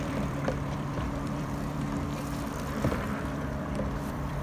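Steady hum of an engine running at constant speed, with a short knock about three seconds in.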